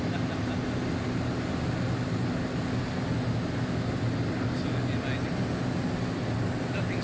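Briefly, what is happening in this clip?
Piston aero engines and propellers droning steadily in flight, heard from inside a light trainer's cockpit, with the rush of airflow. The engine hum holds an even pitch, with a few faint clicks.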